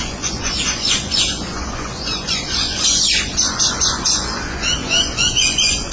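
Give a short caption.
A small group of common mynas chattering.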